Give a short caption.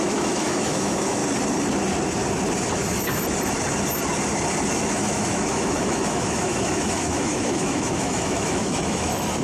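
Narrow-gauge passenger train carriage running along the track, heard from an open window: a steady rumble and clatter of wheels on rail.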